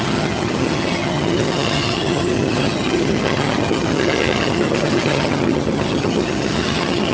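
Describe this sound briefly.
Double-stack intermodal well cars rolling past at speed: a steady loud rumble of steel wheels on rail with a regular clatter, and repeated short falling wheel squeals.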